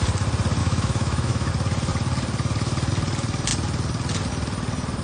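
A small engine running steadily with a low, rapid pulse, slowly fading, with a sharp click about three and a half seconds in.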